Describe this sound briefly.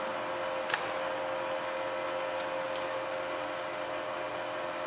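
Kingston HJ-1100 engine lathe running under power with its feed demonstrated: a steady gear whine from the headstock and gearbox, made of several even tones.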